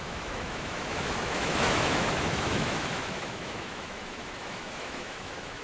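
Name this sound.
rushing noise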